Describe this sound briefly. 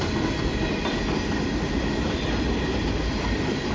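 A train rolling past, its railroad cars' wheels clattering over the rail joints in a loud, steady rumble.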